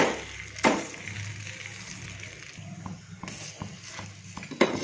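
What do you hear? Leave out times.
Paratha frying in ghee on a non-stick tawa, with faint sizzling.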